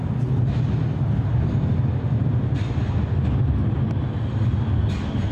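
Modern articulated low-floor electric tram coming into a stop and rolling past close by, a steady low rumble from its wheels on the rails, with a few sharp clicks along the way.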